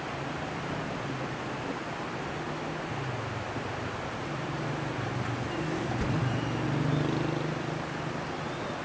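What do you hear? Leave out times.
Swollen river in flood, fast muddy water rushing past in a steady wash of noise.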